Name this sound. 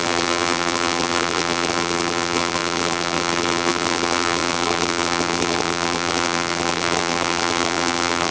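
injection pump test stand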